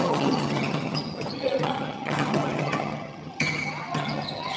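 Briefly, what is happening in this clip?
Basketballs bouncing on a hardwood gym floor during play, with players' voices calling out indistinctly, echoing in a large hall.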